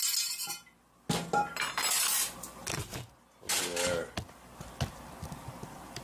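Kitchen utensils and a skillet scraping and clattering: a scrape at first, then a sharp metal clank a little over a second in, followed by lighter knocks and clinks as the pan is handled on an electric stove's coil burner.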